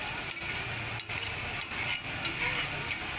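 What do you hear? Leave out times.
Metal spatulas chopping, clacking and scraping on a large flat iron tawa as mutton taka tak is worked, with the meat sizzling in hot oil.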